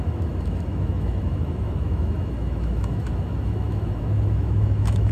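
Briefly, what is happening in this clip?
A steady low rumble.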